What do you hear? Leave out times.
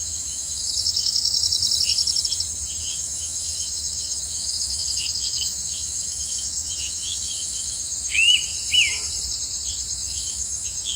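Evening insect chorus.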